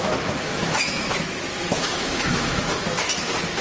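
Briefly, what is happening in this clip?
Tray denester and soaker-pad pick-and-place machine running: a steady mechanical clatter with irregular sharp clacks from the feeding and placing mechanism.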